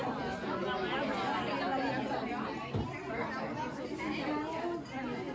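Many children and adults chattering at once, voices overlapping, with one sharp knock about two and a half seconds in.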